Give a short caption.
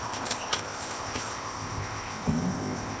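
A cricket chirping steadily in a fast, even pulse, over a steady low hiss.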